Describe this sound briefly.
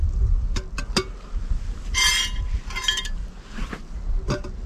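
Metal camp cookware and utensils clinking and knocking in a string of short knocks.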